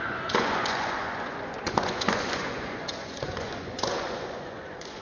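Kendo exchange: bamboo shinai clacking against each other and against armour in a quick flurry of sharp cracks over the first two and a half seconds, with another crack about four seconds in, amid foot stamps on the wooden floor and shouted kiai.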